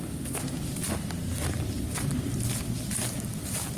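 Footsteps on grass and dirt, about two steps a second, faint and even.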